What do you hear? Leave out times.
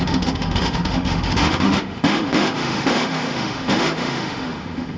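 Ford F100 pickup's engine running with the old exhaust pulled off, a loud, rapid train of firing pulses.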